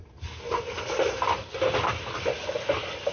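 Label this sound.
kitchen faucet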